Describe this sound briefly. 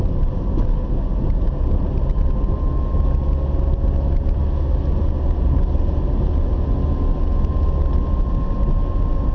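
Car cabin noise while driving: steady engine and tyre rumble on a wet road, with a thin steady whine running through it.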